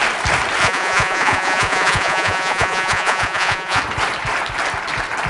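Audience applauding, many hands clapping together, fading out near the end.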